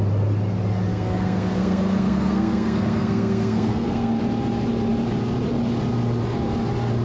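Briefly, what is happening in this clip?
Bass boat's outboard motor running low.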